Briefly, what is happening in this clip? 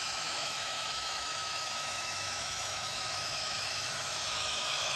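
Small electric motor and gears of a toy Tokyo Monorail 10000 series train running along its plastic monorail track.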